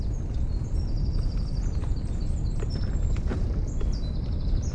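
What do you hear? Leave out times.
Wheels rolling over a rough earth path, a steady low rumble with scattered small clicks.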